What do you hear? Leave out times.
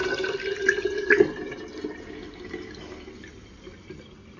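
Bay leaf water poured from a tilted glass jar through a plastic funnel strainer into a glass jar.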